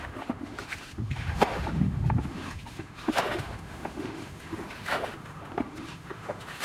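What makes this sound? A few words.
bucket bailing water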